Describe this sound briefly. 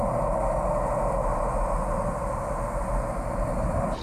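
Steady, muffled water noise picked up by a camera submerged in a fishing pond.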